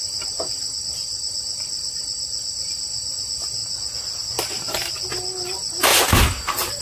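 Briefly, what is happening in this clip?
Steady high-pitched insect chorus.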